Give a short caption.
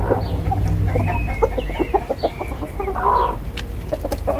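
A flock of chickens, hens and roosters together, clucking and calling on and off.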